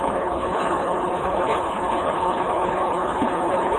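Steady machine hum with several steady tones, unchanging throughout, with two light knocks, the sharper one near the end.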